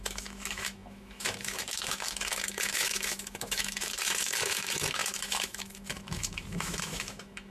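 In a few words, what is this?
plastic wrapper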